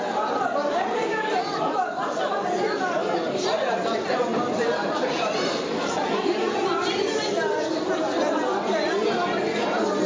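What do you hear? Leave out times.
Crowd chatter: many people talking at once in a steady babble of overlapping, indistinct voices, filling a large hall.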